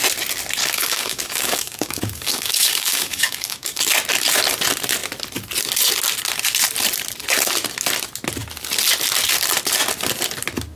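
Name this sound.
card pack wrapper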